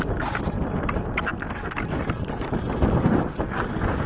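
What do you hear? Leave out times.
Gusty wind buffeting the microphone of an RC airplane's onboard camera: an uneven rumble with scattered knocks and rattles.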